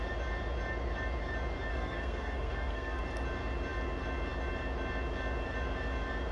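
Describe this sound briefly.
Idling diesel freight locomotive with a steady low rumble that rises and falls for a while, under the continuous ringing of railroad crossing bells.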